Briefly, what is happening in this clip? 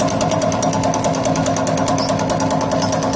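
Corn tube snack extruder (DSC-3500) running steadily while its rotary cutter spins at the die, slicing the corn-grit extrudate into rings: a fast, even mechanical rattle over a steady hum.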